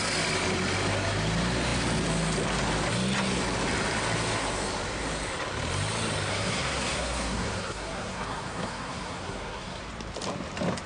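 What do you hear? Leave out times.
Modified off-road 4x4 engines revving up and down under load as the vehicles crawl over rocks and rough forest track, the pitch rising and falling with the throttle.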